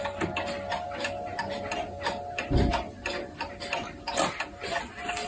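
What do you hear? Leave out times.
Spring-driven Garrard mantel clock movement ticking quickly and evenly, soft, while the last notes of its gong rods die away. A few dull knocks come from the wooden case being handled.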